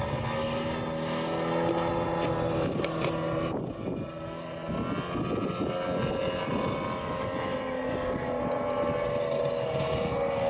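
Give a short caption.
Giant-scale (50%) radio-controlled Cub model airplane flying overhead, its engine and propeller droning steadily.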